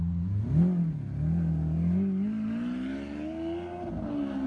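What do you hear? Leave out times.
Lamborghini Aventador SV Roadster's V12 engine idling steadily.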